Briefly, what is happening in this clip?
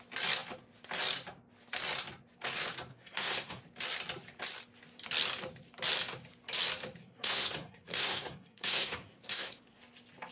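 Ratchet wrench clicking in repeated swings as it backs off the threaded rods of a pair of coil spring compressors, letting a car's strut spring extend.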